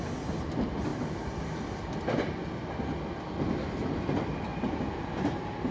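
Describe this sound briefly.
Hankyu Kobe Line limited express running at speed, heard from the driver's cab: a steady rumble of wheels on rail with repeated rail-joint clacks.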